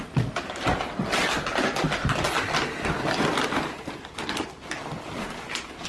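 Plastic pouch of trail mix being handled and crinkled in the hands: a run of irregular crackles and clicks.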